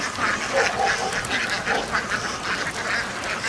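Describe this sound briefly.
A large flock of white domestic ducks quacking continuously, with many calls overlapping into a steady clamour.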